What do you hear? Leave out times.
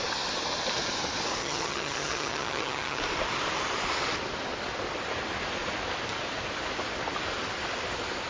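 Water rushing steadily out of a drainage pipe outfall and cascading down the bank into a creek.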